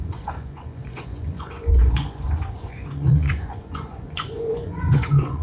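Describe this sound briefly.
A man chewing a mouthful of noodles and rice: wet chewing with irregular smacks and clicks.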